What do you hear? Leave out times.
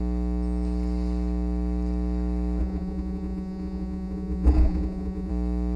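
Steady electrical mains hum with a stack of evenly spaced overtones running through the audio feed, with a couple of faint knocks.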